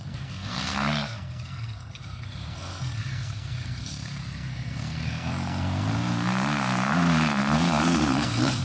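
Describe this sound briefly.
Enduro motorcycles ridden hard across a grass special test, engines revving up and down with the throttle and gear changes.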